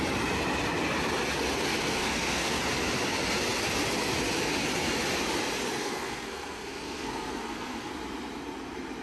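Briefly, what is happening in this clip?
A train passing through a station without stopping.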